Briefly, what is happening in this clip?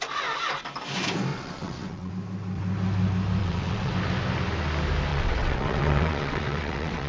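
Chevrolet Camaro engine starting.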